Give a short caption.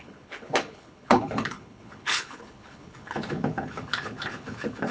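Wooden box parts being handled and pressed together on a workbench during glue-up: scattered knocks and clicks of wood on wood.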